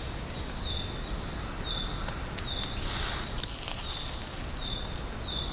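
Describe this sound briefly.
Meat skewers sizzling over hot charcoal.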